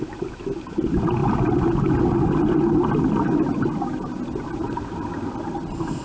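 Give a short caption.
A scuba diver breathing through a regulator underwater.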